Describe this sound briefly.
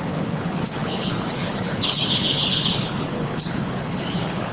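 Birds chirping in a looped background ambience track.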